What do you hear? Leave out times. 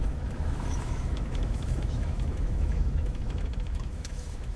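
A car driving slowly.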